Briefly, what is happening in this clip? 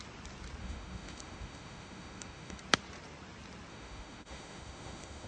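Wood campfire crackling under a steak grilling on a grate: a steady low hiss with scattered sharp pops.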